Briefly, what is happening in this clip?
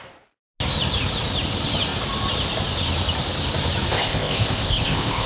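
Countryside ambience.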